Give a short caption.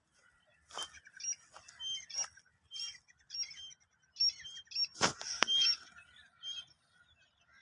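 Small birds giving short, high chirps, scattered irregularly and repeated many times, over rustling and a few sharp knocks.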